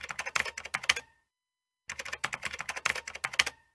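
Computer keyboard typing: two runs of quick key clicks, each about a second and a half long, with a short pause between them.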